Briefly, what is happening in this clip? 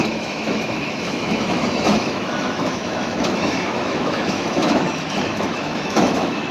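Tornado spinning-tub amusement ride running: the cars rolling around the platform give a steady mechanical rumble with frequent clattering knocks and a faint high squeal.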